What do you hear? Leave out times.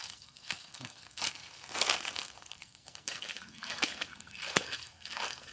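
Shallow pond water sloshing and splashing in short, irregular bursts as a person scoops it by hand to wash their feet.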